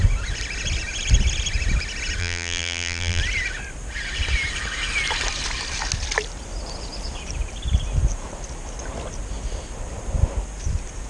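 Birds chirping and singing, with low knocks and bumps from handling a spinning rod and reel.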